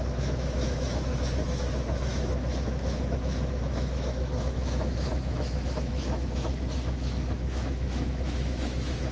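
Truck-mounted borewell drilling rig's engine running with a steady low drone, while water from the newly completed 800-foot bore jets out of the discharge pipe under strong pressure and splashes onto the ground.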